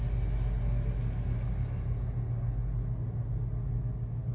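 Steady low hum with no other clear sound.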